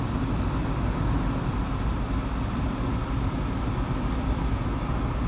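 Steady road and engine noise of a car driving on an expressway, a continuous low rumble heard from inside the car.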